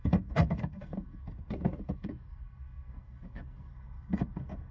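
Clicks and knocks of the plastic fuel sending unit and its lock ring being worked by hand in the fuel tank opening, in three short clusters, over a low steady hum.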